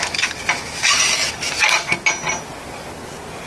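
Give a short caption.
A bronze bore brush scrubbing the greased steel frame of an 1851 Navy revolver, in bursts of fast back-and-forth strokes with pauses between them.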